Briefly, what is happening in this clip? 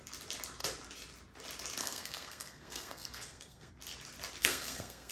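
Thin plastic bag crinkling and tearing as fingers pick and pull it open.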